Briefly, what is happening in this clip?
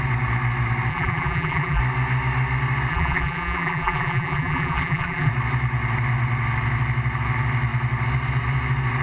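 MikroKopter QuadroKopter XL's electric motors and propellers humming steadily in flight, heard close up from the onboard camera.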